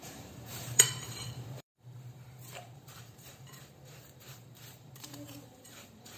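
A sharp clink about half a second in, then, after a brief cut, a metal spoon stirring buttered cookie crumbs in a glass bowl with a quick run of soft scrapes and light taps against the glass. A low steady hum runs underneath.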